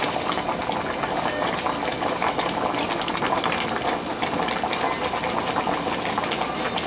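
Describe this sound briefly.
Pot of afang soup boiling, a steady crackle of many small irregular pops from the bubbling surface.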